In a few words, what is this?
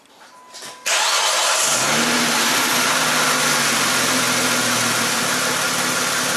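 car engine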